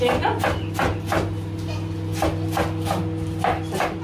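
Sharp knocks at an uneven pace, about three a second, like chopping on a board, over a steady low hum.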